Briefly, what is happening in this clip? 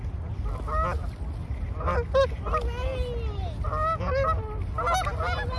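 A flock of Canada geese honking.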